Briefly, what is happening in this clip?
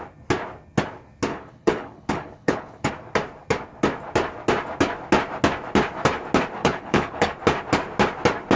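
Fists striking a wall-mounted Wing Chun punching bag in chain punches.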